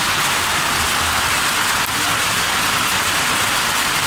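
Steady rain falling, an even hiss with faint scattered drops.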